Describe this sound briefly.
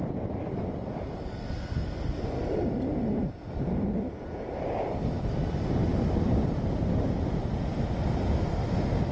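Motorcycle running at road speed with a steady rush of wind and road noise over the mounted camera's microphone.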